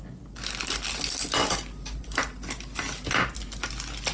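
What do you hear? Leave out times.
Costume jewelry being handled on a table: a metal bracelet and chain necklace clinking and clicking softly, with light rustling and a few sharper clicks spaced irregularly through.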